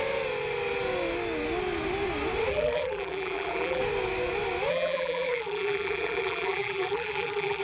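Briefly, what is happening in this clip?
FPV quadcopter's electric motors and propellers whining, close to the onboard camera.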